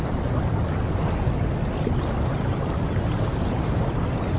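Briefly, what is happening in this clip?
Steady rush of flowing water, with faint high chirps scattered through it.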